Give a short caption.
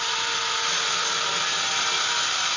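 Large log band saw running and cutting lengthwise through a log fed on its carriage: a steady hissing rasp of the blade through wood. The hiss swells and eases a few times as the cut goes on.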